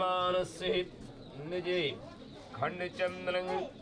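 Hindu priest chanting mantras in long, held tones, several phrases with the pitch rising and falling in arches.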